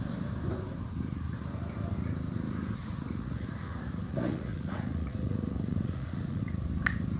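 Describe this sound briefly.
Domestic tabby cat purring steadily close to the microphone, a continuous low rumble.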